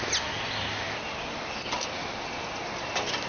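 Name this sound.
songbird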